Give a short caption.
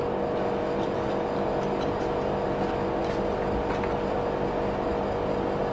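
Steady mechanical hum with two steady tones throughout.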